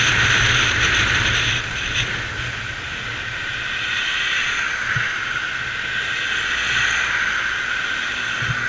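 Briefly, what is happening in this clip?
Bajaj Pulsar 200 NS motorcycle riding with wind rushing and its single-cylinder engine running.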